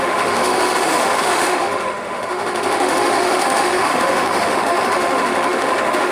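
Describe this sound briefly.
Old drill press motor running steadily while an end mill grinds a notch into a steel tube held in a drill-press milling vise, a metal-cutting scrape over the motor's whine.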